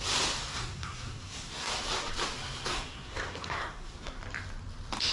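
Irregular crinkling and rustling of plastic bags and candy wrappers, with light clicks of plastic Easter eggs being opened and closed, and one sharper click near the end.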